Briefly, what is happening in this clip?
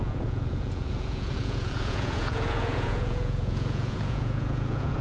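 Wind buffeting the microphone of a moving motorcycle: a steady, loud rush with a low rumble of engine and road noise underneath.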